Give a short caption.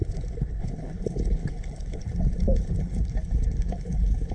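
Sea water sloshing and gurgling around a camera in the water, a dense, muffled wash.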